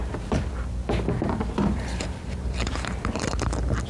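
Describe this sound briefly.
Plastic pet carriers being handled and shifted: irregular knocks, clunks and rattles.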